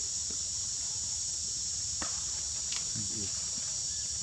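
Insects droning steadily on one high pitch, with two faint clicks about two and three seconds in.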